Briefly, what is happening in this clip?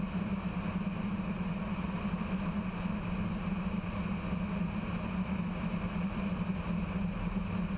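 Aeroprakt Foxbat light aircraft's engine and propeller running steadily in cruise flight, a constant drone.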